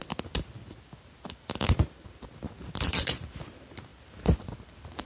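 Fingers picking at and tearing the plastic wrap and sticker seal of a Mini Brands capsule ball: a few short tearing and scraping noises, the loudest about one and a half and two and a half seconds in.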